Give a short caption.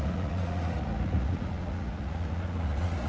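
Heavy diesel engine of earthmoving machinery running steadily, a deep continuous drone.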